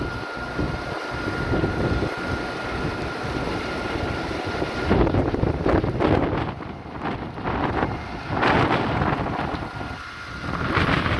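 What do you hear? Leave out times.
Wind buffeting the microphone at a burning forest hillside, a rumbling gusty rush, with irregular crackles and pops from the fire burning through brush and trees.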